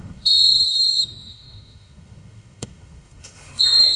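A referee's whistle blast of just under a second signals the penalty. About two seconds later comes a single sharp thud as the football is kicked. A second short whistle blast follows near the end, as the goalkeeper dives.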